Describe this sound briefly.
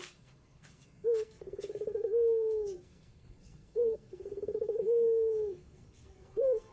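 Puter pelung, an Indonesian breed of domestic ringneck (barbary) dove kept for its long call, cooing over and over.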